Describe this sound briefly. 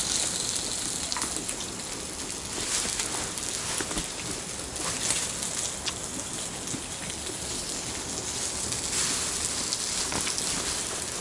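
Strips of meat sizzling on a griddle over a portable gas stove.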